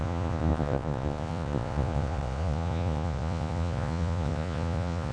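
Motorboat engine running steadily under way, a constant low hum, with the rush of water and wind on the microphone over it.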